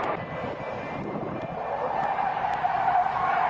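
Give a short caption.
Jet engines of Blue Angels F/A-18 Hornets flying past: a loud, steady roar whose pitch drifts slowly as the jets pass.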